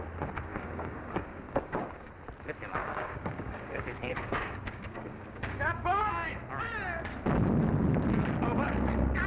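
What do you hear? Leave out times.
Ship's anti-aircraft guns firing in an old film soundtrack.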